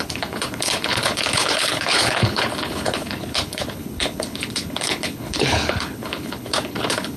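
Plastic Black Forest gummy bear bag crinkling and crackling in irregular bursts as hands twist and pull at it, trying to tear open a wrapper that won't give.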